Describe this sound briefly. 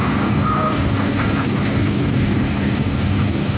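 A steady low engine-like hum, even in level throughout.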